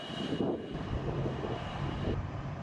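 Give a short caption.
Business jet engines running as a jet lands.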